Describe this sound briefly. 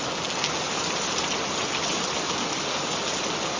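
Steady rain falling: a dense, even hiss that holds at one level throughout, with no thunder.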